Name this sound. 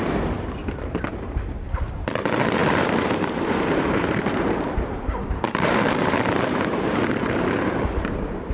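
fireworks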